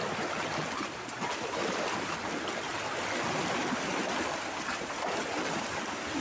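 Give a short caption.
Small sea waves washing in and splashing among shoreline boulders, coming in slow surges that rise and fall.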